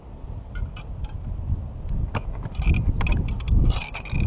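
Wind rumbling on the microphone, with scattered clicks and brief squeaks as a caulking gun presses roofing cement under a lifted asphalt shingle.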